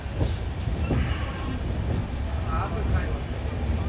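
LHB passenger coach running on the track through a station yard: a steady low rumble from wheels on rail, with a few short clicks as the wheels pass over rail joints.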